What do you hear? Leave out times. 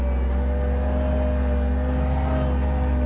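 JCB 135 skid steer loader's diesel engine heard from inside the cab.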